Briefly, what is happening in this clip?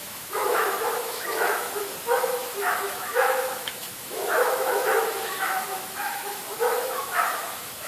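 Dog barking repeatedly, in short barks that come in irregular runs.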